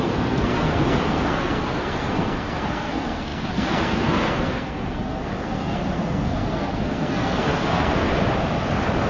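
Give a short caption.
Atlantic surf breaking on the shore and washing foaming water up over the sand, swelling and ebbing with each wave.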